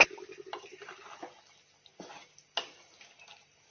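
A few faint, scattered clicks and knocks of a wooden spoon against an open aluminium pressure cooker as cooked green-pea curry is stirred. A short faint buzzing tone sounds in the first second.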